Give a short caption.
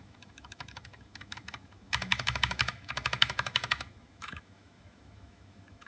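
Keys of a KBD75 mechanical keyboard with Gateron brown switches, mainly the spacebar, being pressed rapidly and over and over in runs of clicks with short pauses between them. The stabilizers have been lubed with grease to quiet their rattle.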